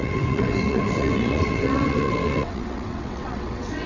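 Great Western Railway Hitachi Intercity Express Train moving along the platform, a steady rumble with a high steady whine. The sound cuts off abruptly about two-thirds of the way in, leaving a quieter station background.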